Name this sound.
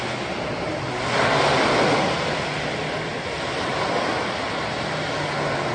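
ocean waves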